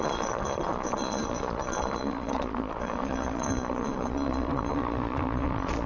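E-bike riding over a rough off-road trail: steady rolling noise with many small ticks and rattles, and a steady motor hum. Wind buffeting on the microphone grows near the end.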